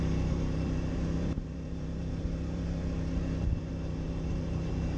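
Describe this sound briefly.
Ducati Monster 900's air-cooled 90-degree V-twin running under way on a hill climb, its pitch rising and falling slowly as the revs change.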